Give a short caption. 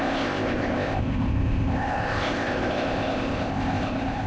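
Honda K20 four-cylinder engine on individual throttle bodies in an Integra Type R DC2, heard from inside the cabin while driven hard. The revs rise and fall back again and again.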